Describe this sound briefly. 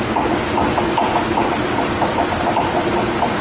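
Chevalier vertical milling machine's table being cranked by hand along its longitudinal leadscrew, the crank and screw making a fast, even clicking. The table travels smoothly with no tight spots.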